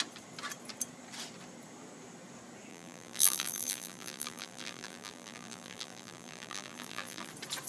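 Dog collar tags jingling and claws clicking on wooden deck boards as two beagles scuffle in play: scattered light clicks and jingles, with a louder burst of rattling about three seconds in.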